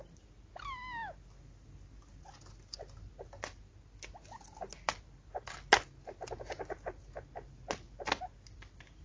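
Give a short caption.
Natal spurfowl pecking seed from a plastic bottle and off a wooden tree stump.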